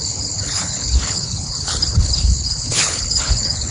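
Crickets chirping in a steady, high-pitched trill, with a few soft low bumps under it.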